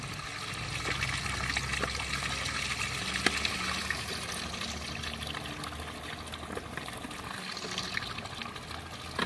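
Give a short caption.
River water sloshing and pouring as a wading man lifts and empties plastic-bottle fish traps, with small splashes and knocks.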